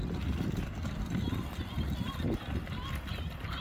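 Outdoor wind rumbling and buffeting on the microphone, with indistinct voices of passers-by faintly in the background.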